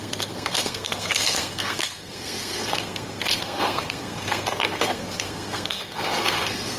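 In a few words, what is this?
model train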